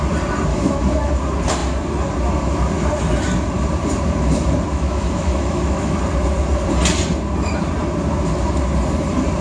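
Passenger coach of the Argo Parahyangan running at speed, heard from inside: a steady low rumble of wheels on rail, with about three short sharp noises spread through it.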